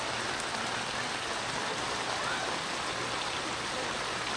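Steady rain falling on floodwater in a street, an even hiss.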